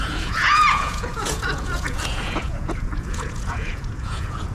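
Ducks calling: one loud, arching call about a second in, then fainter scattered calls over a steady low rumble.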